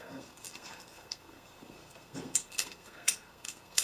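Small sharp clicks and taps of 3D-printed plastic robot body parts being handled and pressed together, about seven irregular ticks with a couple of soft fumbling sounds between them.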